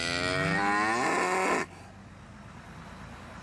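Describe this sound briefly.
Charolais cattle mooing: a series of long, loud moos whose pitch wavers and slides.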